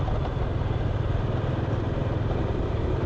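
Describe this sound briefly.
An engine running steadily with a heavy low rumble.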